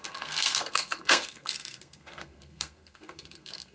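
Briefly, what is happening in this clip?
Thin empty plastic water bottle crinkling and crackling as a metal fork saws through it: a run of irregular clicks and scratches.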